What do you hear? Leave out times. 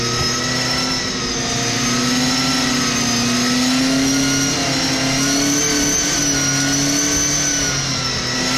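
Racing pickup truck's engine heard from inside the cab at race speed, its note rising and falling as the driver accelerates, lifts and changes gear.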